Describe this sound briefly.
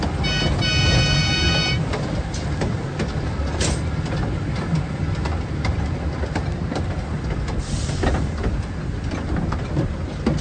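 Taipingshan forest railway's small narrow-gauge tourist train (bong-bong car) running along the track.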